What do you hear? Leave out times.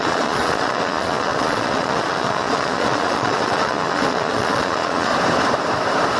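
A small waterfall pouring down over smooth rock boulders: a loud, steady rush of water.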